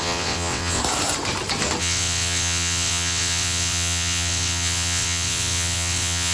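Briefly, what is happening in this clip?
Vibratory bowl feeders of a screw-feeding unit running: a steady, unchanging low electric hum with overtones.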